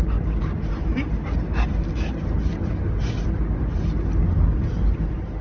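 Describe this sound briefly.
Golden retriever panting with its mouth open, over the steady low rumble of a car's cabin.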